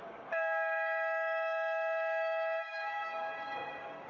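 Basketball gym's scoreboard buzzer sounding one long, steady, loud blast of a bit over two seconds that cuts off sharply, followed by fainter lingering tones. Near the end a second tone slides up in pitch.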